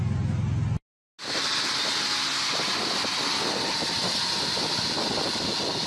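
Heavy truck engine running steadily. After a sudden cut about half a second in, a dump truck straining with its wheels spinning in deep mud, under a steady high hiss.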